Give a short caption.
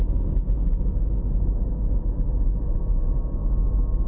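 Steady low rumble of a car driving along a paved road, heard from inside the cabin: engine and road noise, with a faint whine that wavers slightly in pitch.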